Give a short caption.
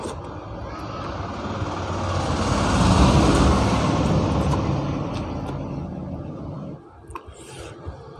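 Close-up eating sounds: chewing, and fingers scraping and picking food off a steel plate, with a few small clicks.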